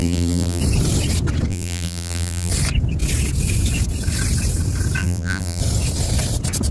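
Aerosol spray paint can hissing in long bursts, broken by a few brief pauses as the nozzle is released.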